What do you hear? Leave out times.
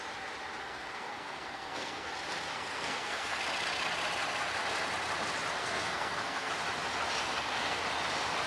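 Freight train hauled by several MLW diesel locomotives approaching, its engine and wheel noise growing steadily louder.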